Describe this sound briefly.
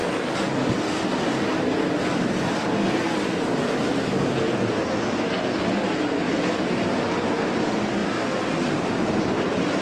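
A field of World of Outlaws sprint cars, 410-cubic-inch methanol-burning V8s, running laps on a dirt oval, their engines blending into one loud, steady drone.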